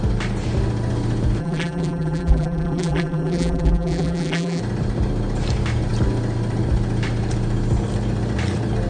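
Close-up mukbang eating sounds: a woman chewing rice and fried noodles eaten by hand, with irregular sharp mouth clicks and smacks. A steady low hum runs underneath.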